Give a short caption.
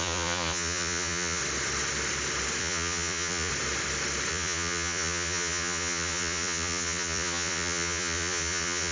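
Automatic clay brick extruding machine running steadily, its drive chugging with a fast, even low beat under a continuous hiss.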